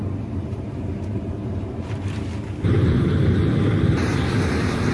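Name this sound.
gas burner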